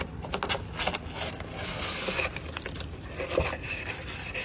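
A brush scrubbing dirt out of the track of a plastic window frame, with a run of quick scratchy strokes. A sharp tap stands out about three and a half seconds in.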